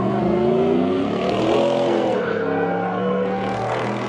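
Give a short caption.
A car engine revving up and down several times while the car spins its tyres, with tyre squeal.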